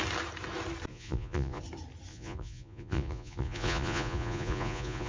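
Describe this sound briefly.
Hands squeezing and crushing homemade plain gym chalk blocks into powder: an irregular run of crisp snaps and crunches with soft powdery crumbling in between.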